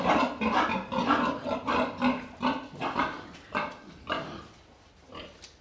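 Pig grunting in short, rough calls about three a second, fading away near the end.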